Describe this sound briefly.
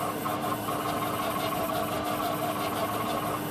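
Laser cutter running as it cuts plywood: the motors driving the head and gantry over a steady hum.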